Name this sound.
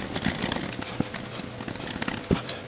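circuit board scrubbing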